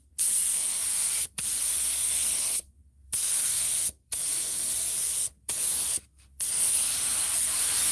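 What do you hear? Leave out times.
Air spray gun spraying epoxy primer, a steady hiss of air and paint in about nine bursts with short gaps between them as the trigger is let off and pulled again. The last burst.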